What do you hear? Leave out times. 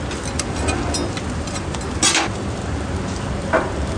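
A bread knife saws through crusty bread rolls on a plastic cutting board, making quick, uneven scraping strokes, over a steady low hum.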